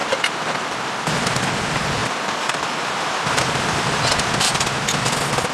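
Steady rain falling, an even hiss with many scattered light ticks and taps.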